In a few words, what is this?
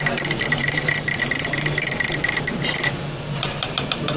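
fingernail tapping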